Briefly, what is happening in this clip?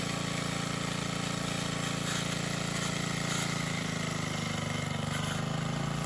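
The 5 hp cast-iron L-head Briggs & Stratton single-cylinder engine on a 1979 Burns front-tine tiller is running steadily on its first run in over 30 years.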